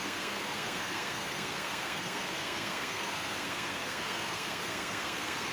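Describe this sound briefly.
Steady rain falling, an even hiss that does not let up or change.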